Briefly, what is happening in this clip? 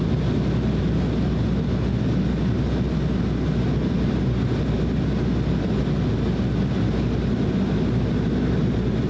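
Cabin noise inside an Embraer E190 airliner in flight: a steady, deep drone of its turbofan engines and the airflow, unchanging throughout.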